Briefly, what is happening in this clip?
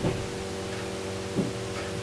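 Low steady electrical hum.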